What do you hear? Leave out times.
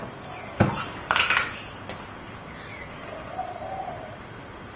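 Scattered light clicks and taps of a spoon against a bowl and containers as small spoonfuls of powder are added to a flour mix.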